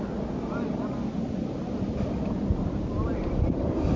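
Wind buffeting the microphone, a steady rush with low gusts that grow stronger near the end, under faint, indistinct voices.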